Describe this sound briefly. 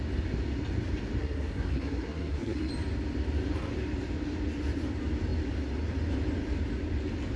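Loaded open coal wagons of a freight train rolling past: a continuous rumble of steel wheels on the rails, with occasional knocks from the wheels and couplings.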